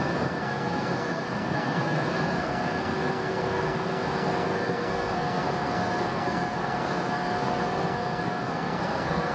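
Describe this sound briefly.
Mazak M5 CNC lathe powered up and running, giving a steady mechanical noise with several steady whining tones held at an even level.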